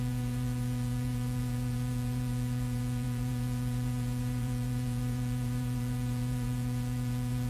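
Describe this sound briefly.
Steady electrical mains hum over hiss: the noise floor of an old speech recording after the voice has stopped.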